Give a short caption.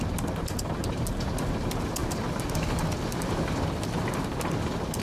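Typing on a slim low-profile keyboard: quick, irregular key clicks, a few sharper taps among them.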